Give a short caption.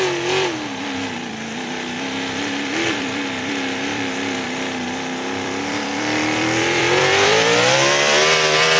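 Big-block Chevrolet engine of a pro stock four-wheel-drive pulling truck under full pulling load.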